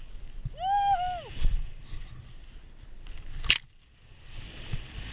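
Skis running through deep powder snow with a steady rumble of wind on the camera microphone. About a second in comes a short two-note whoop, then a heavy thump, and a sharp click a little past halfway.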